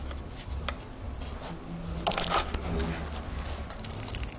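Light metallic clicks and clinks of hand work on the 13 mm bolt that holds the transmission cooler line to the transmission as it is unthreaded, with one sharper clack a little over two seconds in, over a low background hum.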